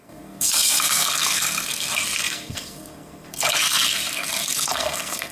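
Water poured from a small cup onto dry brown rice in a stainless steel pot, in two pours of about two seconds each with a short break between.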